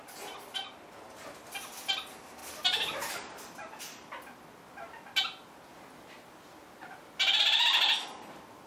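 Kakariki nibbling at food with small soft clicks, then two loud, rapid chattering calls, each about a second long, the second near the end.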